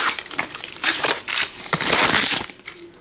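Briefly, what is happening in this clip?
Trading card boxes being unwrapped and torn open by hand.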